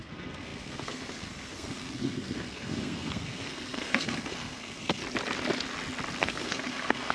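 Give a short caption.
Transition Spire mountain bike ridden along a dirt trail: a steady rumble of tyres on dirt and wind rush on the helmet-mounted microphone, with scattered clicks and rattles from the bike over bumps.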